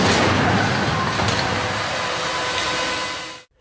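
Rushing, crunching noise of an extended-cab Ford Ranger's frontal offset crash test into the deformable barrier, steady at first, then easing off and fading out near the end.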